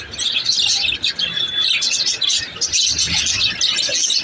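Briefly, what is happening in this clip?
Several budgerigars chattering continuously in a dense, overlapping stream of short high chirps, with a few brief held whistled notes.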